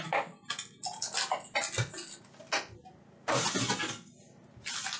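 Plastic trading card pack wrappers crinkling and rustling in the hands as packs are handled and opened, in short irregular crackles with one longer rustle a little over halfway through.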